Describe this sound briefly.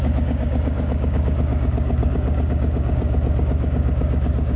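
Harley-Davidson Softail's V-twin engine idling steadily through an aftermarket two-into-one exhaust.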